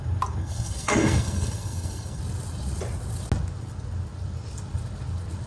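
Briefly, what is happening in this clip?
Water poured from a glass into an aluminium cooking pot, splashing as it fills.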